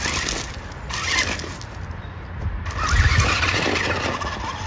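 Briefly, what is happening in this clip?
Toy RC stunt car's electric drive motors whirring in uneven bursts as it drives.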